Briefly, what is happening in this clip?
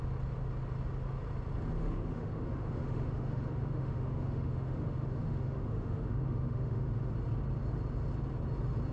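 Diesel semi truck idling, a steady low hum.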